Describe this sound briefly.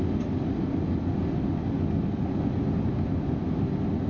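Berlin S-Bahn electric train running along the track, heard from the driver's cab: a steady rumble of wheels on rails with a faint steady tone and a few light clicks.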